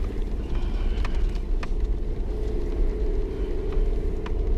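Car driving slowly over a rough grass track, heard from inside the cabin: a steady low engine and tyre rumble, with a few sharp clicks or knocks scattered through it.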